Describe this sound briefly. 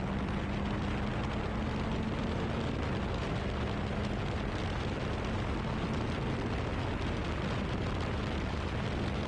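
A Crossle 32F Formula Ford's 1.6-litre Ford Kent four-cylinder engine at full throttle, heard onboard from the car.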